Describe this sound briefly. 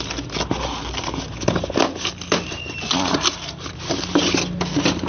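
Snap-off utility knife cutting and scraping at a parcel's packing tape and cardboard, with crinkling of the wrapping and irregular sharp clicks and snaps.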